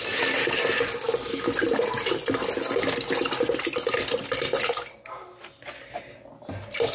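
Milk pouring from a carton into an aluminium pot of cooked rice: a splashing liquid stream that stops about four and a half seconds in, followed by a couple of faint knocks near the end.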